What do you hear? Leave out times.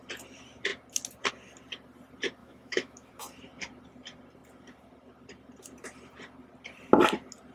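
Close-miked eating of soft ice cream.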